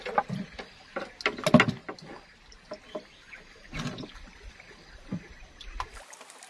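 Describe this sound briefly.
River water trickling and lapping.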